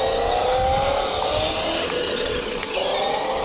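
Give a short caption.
Small electric motor of a toy RC monster truck revving in repeated bursts, its whine rising in pitch with each burst over a steady hum, with a few knocks and thumps.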